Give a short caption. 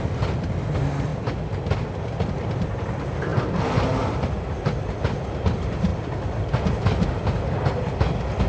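TasRail freight train of empty log wagons and container wagons rolling slowly past with its brakes applied, the wheels rumbling and clacking over the rail joints.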